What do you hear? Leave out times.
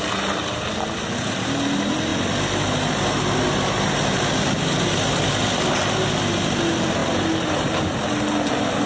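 The 82 hp FPT diesel engine of a Case SR220 skid steer loader running under load as the machine drives and turns.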